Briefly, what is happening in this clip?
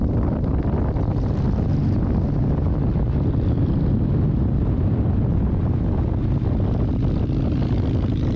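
Motorcycle engine running steadily at cruising speed on the open road, with wind rushing over the microphone.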